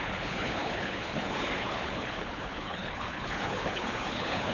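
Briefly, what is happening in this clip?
Wind blowing across the microphone in uneven gusts, over a steady wash of water.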